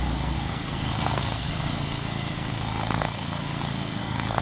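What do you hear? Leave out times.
Domestic cat purring close to the microphone.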